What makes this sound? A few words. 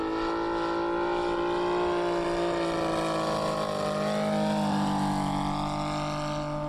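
model airplane engine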